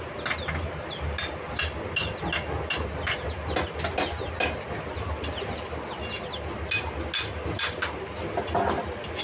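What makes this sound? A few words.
hammer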